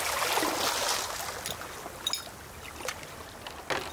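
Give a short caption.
Shallow sea water washing among shore rocks.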